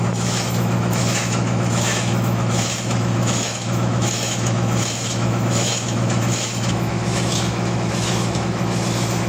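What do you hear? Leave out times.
Sawmill machinery running with a steady hum while no cutting is done.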